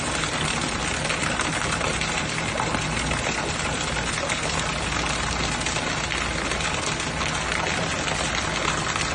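Tiered stone fountain's water splashing and running steadily into its pool, with a low steady hum underneath.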